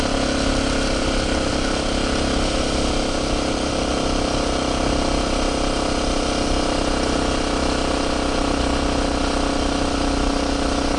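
Motorcycle engine running at a steady, unchanging speed while riding, heard from the rider's seat.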